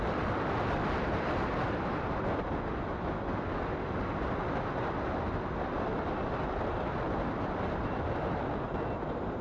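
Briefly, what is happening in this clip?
Steady rush of wind across the microphone on a motorcycle riding at speed, with road and engine noise mixed in.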